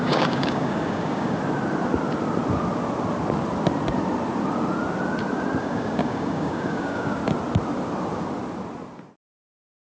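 A faint siren wailing, its pitch rising and falling slowly, about once every five seconds. A few light clicks sound over it, the sharpest near seven and a half seconds in, and the sound cuts out just before the end.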